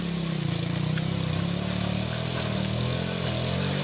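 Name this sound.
motorcycle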